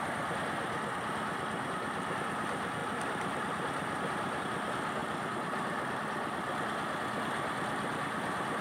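Mobile truck-mounted rice-milling machine running steadily while milling paddy into rice, a dense, even mechanical noise with no change in speed.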